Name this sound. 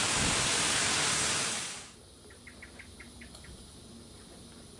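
steam locomotive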